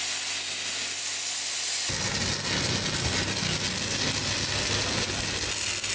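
Plasma cutter hissing steadily as its torch cuts through steel. About one and a half seconds in, this gives way to the rougher, irregular crackle of a stick-welding arc.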